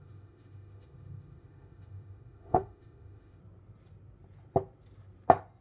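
Three sharp knocks as risen yeast dough is punched down by hand in a glass mixing bowl, the bowl knocking on the wooden board; the last knock is the loudest.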